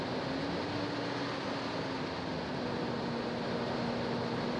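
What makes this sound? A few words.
car engine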